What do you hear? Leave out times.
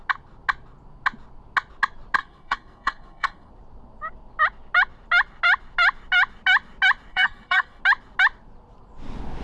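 Turkey calls: single sharp clucks that come faster and faster.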